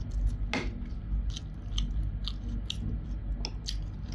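A person chewing a mouthful of food, with scattered sharp clicks of a metal fork and spoon against a plate; one click a little under a second in is louder than the rest.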